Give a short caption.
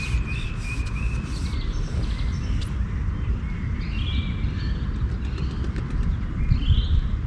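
Small birds chirping and singing over a steady low rumble.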